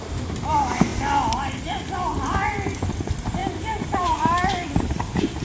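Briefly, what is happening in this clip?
Hoofbeats of a horse trotting on a lunge line in sand.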